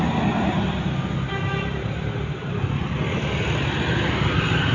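Road traffic: a Mitsubishi Colt T120SS pickup truck's engine running as it drives past close by, then small motorbike engines coming up the road. The sound holds at a steady level throughout.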